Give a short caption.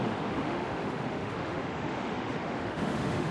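Heavy surf breaking and churning against rocks in a loud, steady wash, with some wind on the microphone.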